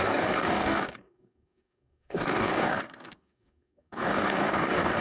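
Bernina sewing machine zigzag-stitching lace onto fabric, running in spurts: it stops about a second in, runs briefly in the middle, then starts up again near the end.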